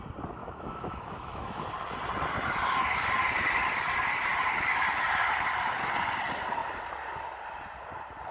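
PESA Dart (ED161) electric multiple unit passing on the line: the sound swells to a peak about two and a half to five and a half seconds in, with a faint steady whine, then fades away as the train moves off.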